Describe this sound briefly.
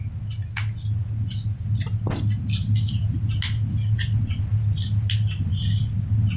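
Paper being handled and folded: rustling and crinkling with a few sharp taps.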